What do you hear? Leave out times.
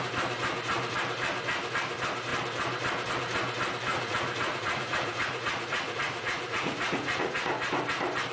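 Say-Mak pneumatic power hammer running with a rapid, steady knocking rhythm.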